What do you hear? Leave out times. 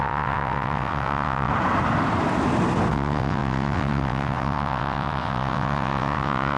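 Road traffic passing on snowy roads: a series of cars going by in slow swells.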